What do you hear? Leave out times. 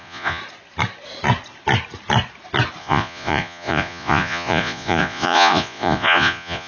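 A pig squealing in distress as two dogs bite and hold it: about ten long, loud screams, each rising and falling in pitch.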